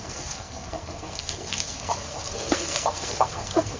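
Gamefowl chickens clucking softly in a pen: scattered short, low notes, with one longer held note about two seconds in.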